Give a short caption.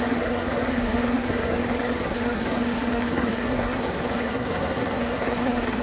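Steady machine hum with a constant low tone, unchanging throughout.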